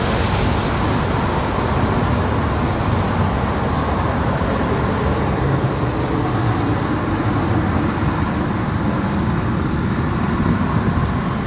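Fokker 100's twin Rolls-Royce Tay turbofans as a steady jet noise while the landing airliner flies away down the runway toward touchdown. A sharp click near the end.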